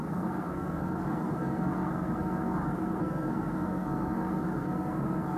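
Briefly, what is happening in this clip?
A steady hum made up of several held tones, unchanging throughout.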